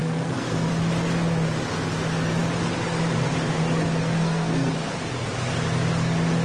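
Triple outboard motors of a center-console boat running at speed with a steady drone that shifts slightly in pitch, over the rush of water and spray from the hull.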